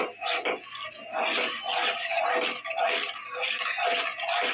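Wooden spatula stirring a runny semolina, mawa, sugar and milk mixture in a non-stick kadhai, in quick repeated wet strokes, a few a second. It is stirred fast so that no lumps form as the mixture thickens.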